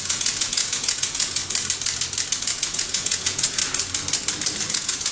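Homemade onion rattle being whirled: a loop of binding wire scrapes across a bundle of wooden skewers, making a rapid, even run of sharp clicks.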